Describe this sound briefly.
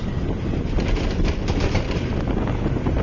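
Moving passenger train heard from a window seat.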